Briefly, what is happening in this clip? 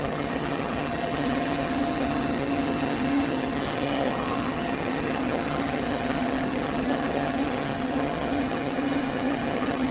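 Steady hum of a powered-up, idling Miyano BND-34S CNC lathe, its hydraulic pump motor running: a steady low tone with a fainter higher tone above it.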